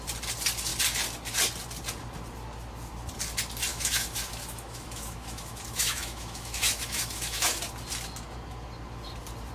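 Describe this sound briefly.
Trading card packs being opened and the cards handled.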